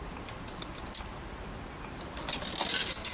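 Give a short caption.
Coins jingling and small metal clicks as coins are fed into a pressed-coin souvenir machine.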